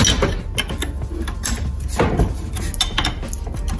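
Steel wrench working the brake-line flare nuts on an ABS block clamped in a steel bench vise: scattered sharp metal clicks and scrapes, the loudest a clatter right at the start.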